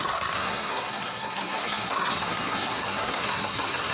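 Swaraj 735 tractor's three-cylinder diesel engine running at idle with a steady, even rhythm, with two brief louder bursts, one at the start and one about two seconds in.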